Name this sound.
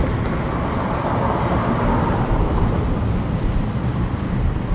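wind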